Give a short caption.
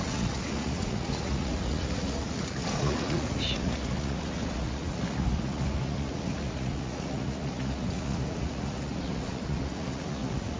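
Steady indoor swimming-pool ambience: water lapping and sloshing along the pool edge over a low, even rumble.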